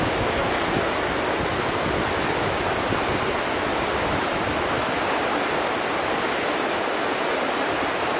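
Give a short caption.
Fast mountain river rushing over rocks and boulders: a steady, unbroken roar of white water.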